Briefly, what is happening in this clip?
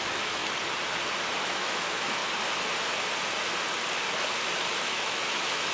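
Heavy rain pouring in a storm with gusty wind.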